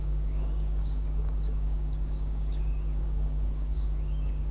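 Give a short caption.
Northern goshawk chicks giving thin, high, rising-and-falling begging peeps, repeated many times while the female feeds them. A steady low hum sits under the calls and is the loudest sound.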